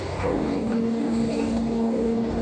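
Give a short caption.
Passenger boat's engine running.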